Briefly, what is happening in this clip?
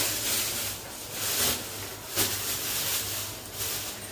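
Thin plastic bag rustling and crinkling in repeated waves as it is handled and filled with soaked beans.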